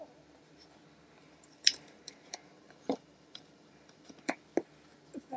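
Soft, irregular taps and slaps from hands striking each other and the chest while signing in sign language, about nine in all, the sharpest about two seconds in.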